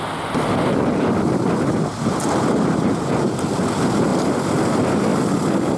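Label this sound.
vehicle engine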